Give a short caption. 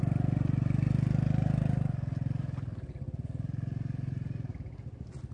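Small motorcycle engine running at low speed over a rough dirt trail.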